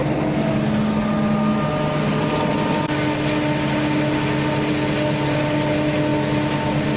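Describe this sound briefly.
New Holland FR9090 self-propelled forage harvester (825 hp) running under load while chopping maize, with a Case IH tractor hauling the silage trailer alongside: a loud, steady machine drone with several held tones that shift slightly in pitch now and then.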